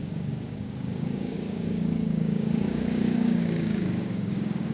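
A small engine drones steadily, growing louder over about three seconds and then fading, like a motor passing by.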